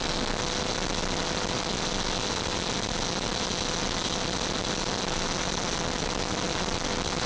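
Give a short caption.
Freewing F-5 electric ducted-fan model jet in flight, heard from its onboard FPV camera: a steady, even rush of fan and airflow noise with hiss.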